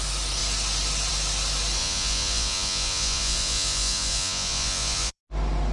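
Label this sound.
wood lathe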